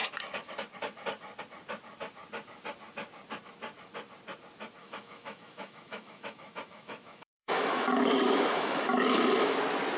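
Wolf panting rapidly and faintly, about three breaths a second. About three-quarters of the way in, a reindeer takes over with loud, deep grunts about once a second.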